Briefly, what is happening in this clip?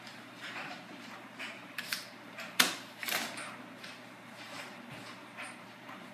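A few light knocks and clicks.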